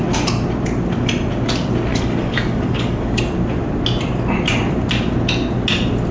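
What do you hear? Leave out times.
Close-up eating sounds.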